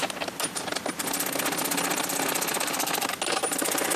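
Hand screwdriver driving a washered screw through a plastic mud flap into a fender insert. A few single clicks come first, then from about a second in a fast, even run of small ratchet clicks as the driver is worked back and forth.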